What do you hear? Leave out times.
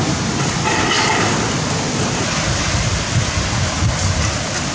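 Heavy rain and wind of Cyclone Amphan making a steady, loud hiss.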